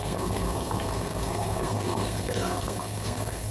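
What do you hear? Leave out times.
Mutton curry simmering and bubbling in a metal pot with a steady hiss.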